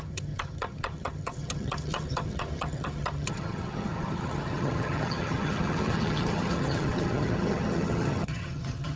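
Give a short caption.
Leaf-spring steel cleaver slicing lemongrass on a wooden chopping block: several long scraping strokes over a steady low rumble.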